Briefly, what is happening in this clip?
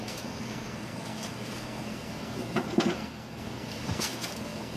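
Steady low mechanical hum, with a metal ladle clinking and scraping against a large steel tray of rice a few times as rice is scooped out.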